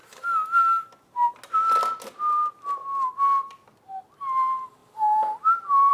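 A person whistling a slow tune in single clear notes with short breaks between phrases. Under it are a few sharp clicks and knocks as a pod is loaded into a Keurig single-serve coffee maker and its brew-size button is pressed.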